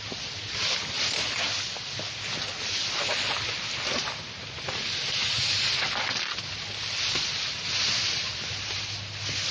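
Rustling with several sharp snaps and cracks along the way.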